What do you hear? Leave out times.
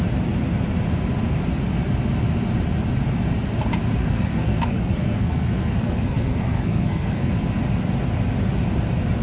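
Steady cabin roar of an Airbus A350-1000 heard from a window seat, the Rolls-Royce Trent XWB-97 engines and airflow making a dense low rumble with a faint steady hum, as the airliner descends on approach.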